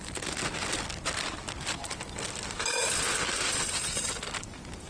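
A plastic bag crinkling as dehydrated spaghetti bolognese is poured from it into a small metal pot. The dry pieces rattle and clink against the metal, loudest about three seconds in.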